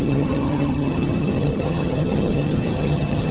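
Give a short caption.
Car engine and road noise heard inside the cabin, the engine note rising slowly as the car accelerates.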